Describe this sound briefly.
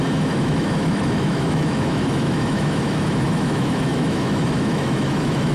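Jet-turbine noise on an aircraft ramp: a constant rushing roar with a steady, unchanging whine layered over it.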